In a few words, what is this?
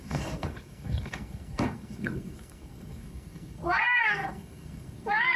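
cat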